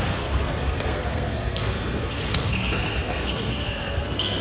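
Badminton hall sounds: scattered sharp racket hits on shuttlecocks from the courts and short squeaks of court shoes on the wooden floor, over background chatter.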